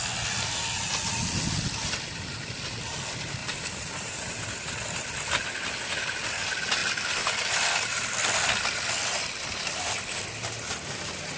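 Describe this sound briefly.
Homemade electric kick scooter riding on concrete: its electric drive motor whines under the hiss of the small wheels rolling.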